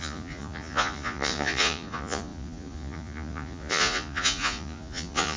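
Foil ration pouch being torn open by hand: scattered crinkles and crackles of the stiff foil, with one louder crackle about four seconds in.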